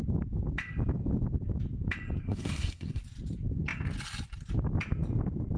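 Manual chain hoist being worked: its load chain clinks and rattles in a few sharp metallic strikes, with two longer rushing rattles near the middle, over a steady low rumble.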